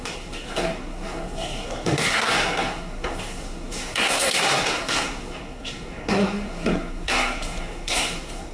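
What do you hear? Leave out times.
Metal lawnmower handle bars and their fittings being handled during assembly: about a dozen separate knocks, clinks and short rattles at irregular intervals over a low steady hum.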